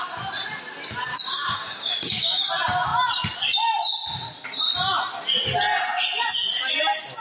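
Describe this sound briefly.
Basketball bouncing on a hard court during live play, with voices of players and spectators throughout, echoing in a large covered gym.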